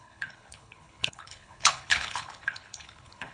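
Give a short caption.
Hands swishing through a sink of soapy water and lifting out small plastic figurines, with scattered drips and small splashes.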